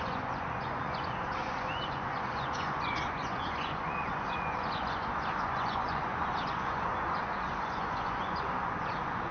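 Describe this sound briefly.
Small birds chirping repeatedly over a steady, even rushing background noise, with scattered short clicks.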